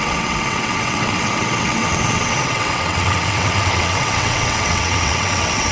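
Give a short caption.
DJI Phantom 3 Advanced quadcopter's four brushless motors and propellers spinning at idle while it sits on the ground, a steady whirring whine.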